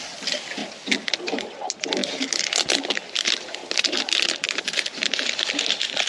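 Plastic-and-card fishing hook packet crinkling and crackling as it is handled and opened by hand, the crackle growing denser about two seconds in.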